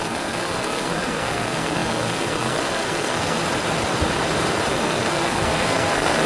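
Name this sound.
rain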